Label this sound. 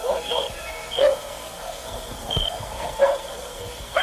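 animal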